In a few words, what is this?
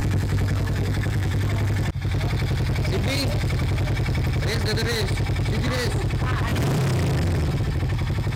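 motorcycle engine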